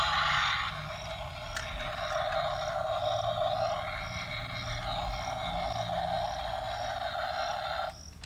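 Toy remote-control excavator running: a steady buzzing noise that cuts off abruptly about seven and a half seconds in.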